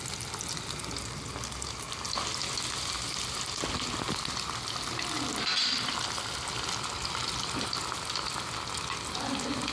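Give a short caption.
Breadcrumb-coated potato balls deep-frying in hot oil in a small saucepan: a steady sizzle with many small crackling pops.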